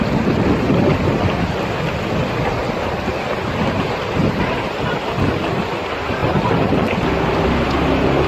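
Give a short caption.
River water rushing steadily over rocks, with wind buffeting the microphone.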